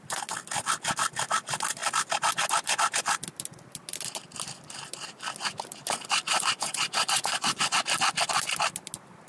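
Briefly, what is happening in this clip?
Hand saw cutting through wood in four bouts of fast, even strokes, with pauses between the bouts.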